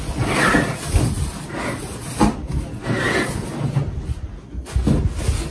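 Cardboard packing being handled and slid out of a box: irregular scraping and rustling with a few knocks.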